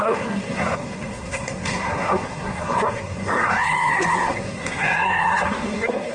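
Newborn pit bull puppies crying and squealing as they jostle to nurse: a string of short high cries, some rising in pitch, the longest and loudest about three and a half seconds in and another about a second after it.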